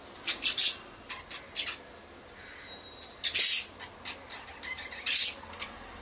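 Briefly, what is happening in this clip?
Caged budgerigars chattering in short, sharp, irregular chirps and squawks.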